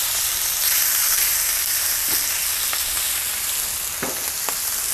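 Ribeye steaks sizzling steadily as they sear on the hot side of a Blackstone flat-top griddle, with a few faint clicks in the second half.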